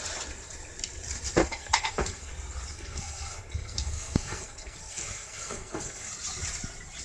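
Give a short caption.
A kitten's claws and paws scrabbling and scratching on a wicker basket and wooden floor as it bats at a string, with irregular taps, clicks and rustles.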